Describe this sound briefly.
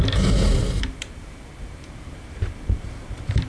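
Embroidery needle and cotton floss pulled through 18-count cross-stitch fabric.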